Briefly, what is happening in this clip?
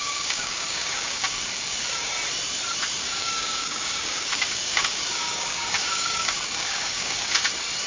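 Handheld angle grinder's abrasive disc grinding the cut edges of steel square tubing to prep them for welding, a steady hissing grind.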